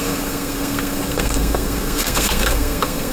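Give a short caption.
Computer keyboard typing: irregular, scattered keystrokes as a command is typed.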